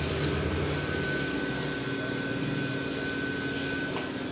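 Steady mechanical hum with a faint high whine held throughout, and a few soft clicks and rustles.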